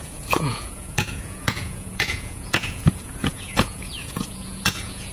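A dao blade chopping into a block of wood on a wooden stump, with sharp chops about twice a second.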